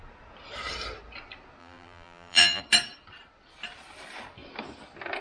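Spoon knocking sharply twice against a soup bowl, about half a second apart, amid soft rustling and shuffling as the eater moves.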